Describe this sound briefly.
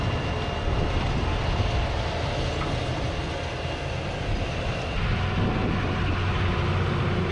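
John Deere 8270R tractor's diesel engine running steadily under load while pulling a Claydon seed drill through the soil.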